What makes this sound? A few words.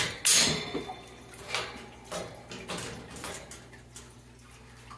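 bird cage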